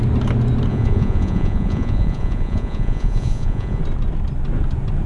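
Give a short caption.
Heavy rigid truck's diesel engine running at low speed while it manoeuvres.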